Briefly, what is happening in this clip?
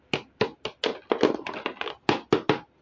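Plastic packaging and small plastic pieces of a miniature toy kitchen set being handled while unboxing.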